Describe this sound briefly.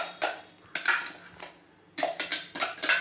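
Stainless steel mixer-grinder jar being knocked and tapped to shake thick ground chana dal batter out into a bowl.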